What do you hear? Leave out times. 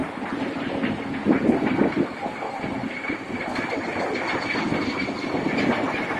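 A bicycle pedicab's sidecar frame rattling and clattering as it is pedaled through flood water.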